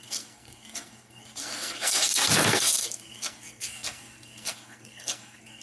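Desktop printer printing a page: a loud whirring paper-feed pass about two seconds in, then a run of quick mechanical clicks about three a second over a steady low hum.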